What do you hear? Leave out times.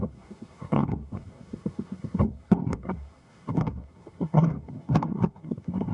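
Footsteps on a roof.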